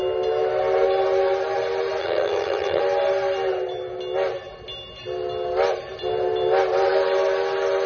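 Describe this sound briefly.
Steam locomotive's chime whistle blowing the grade-crossing signal: a long blast, a few short toots.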